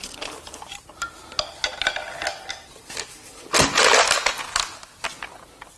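Valve cover on a Cummins 5.0L turbo diesel V8 being pried and pulled off the cylinder head: small scrapes and clicks of the pry bar, then a loud crackling rattle lasting about a second, a little past halfway, as the cover breaks free and lifts off.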